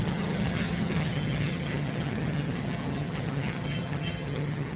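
Steady machinery rumble with a broad hiss, with a few faint high chirps about four seconds in.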